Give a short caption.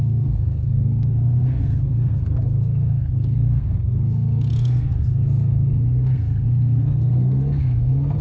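A Subaru approaching and passing on a snowy road, its engine getting louder and rising in pitch.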